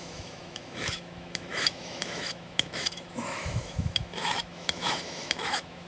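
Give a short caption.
Chainsaw file rasping in short, irregular hand strokes across a small metal part, taking the rough machining edges off a cheap copy-carburettor part.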